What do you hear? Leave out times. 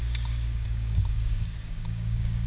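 2019 Volkswagen Jetta GLI's turbocharged 2.0-litre four-cylinder with a new aftermarket exhaust, heard inside the cabin.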